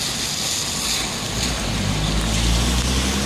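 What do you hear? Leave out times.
Steady rain falling on a wet city street.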